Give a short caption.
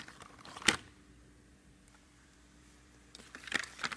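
Thick cardboard floor-puzzle pieces being shuffled and slid over one another on a hard floor, a run of light clicks and scrapes.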